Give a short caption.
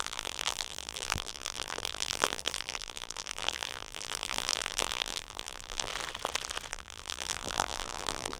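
Close-up ASMR trigger sounds.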